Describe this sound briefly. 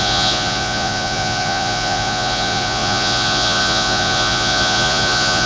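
McDonnell Douglas MD-900 Explorer helicopter's twin Pratt & Whitney Canada PW207E turboshaft engines running on the ground: a steady high turbine whine at two pitches over a rushing noise.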